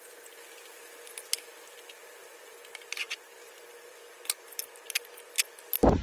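Metal spoon and fork scraping and clinking against a glass plate, a handful of light clicks over a faint room hum. About five and a half seconds in, a sudden loud rush of wind on the microphone cuts in and becomes the loudest sound.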